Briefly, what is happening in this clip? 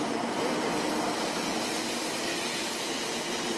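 A Shinkansen bullet train running close past the platform: loud rushing noise of the train with a slowly rising whine as it picks up speed.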